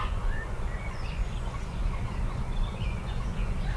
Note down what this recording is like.
ambience at Moorlinse pond, place revisited on a warm spring evening, (Sony PCM D50, DPA 4060)